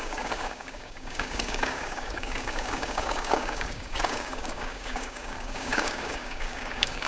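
Mountain bike descending loose rocky singletrack at speed: tyres crunching and skittering over loose marble-like stones, with a steady rushing noise and many irregular sharp clicks and knocks as the bike rattles over the rocks.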